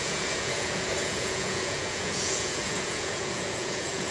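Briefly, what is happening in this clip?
Steam tank locomotive No. 30587, a Victorian Beattie well tank, chuffing as it pulls a train out through an underground station.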